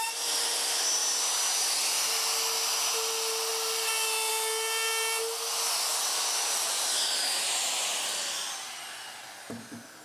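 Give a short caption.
Compact router used as a laminate trimmer, running at full speed with a steady high whine while it trims the overhanging plastic laminate flush with the plywood panel.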